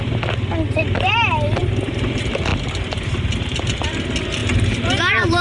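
Small engine running steadily with a low, rapidly pulsing hum, as from a golf cart at rest.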